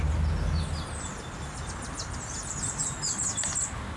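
Small birds chirping: a quick run of short, high chirps and twitters, with one sharp click near the end.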